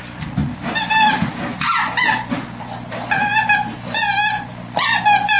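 Squeaky dog toy squeaking in about five quick bursts of rapid squeaks as a Greater Swiss Mountain Dog chomps on it.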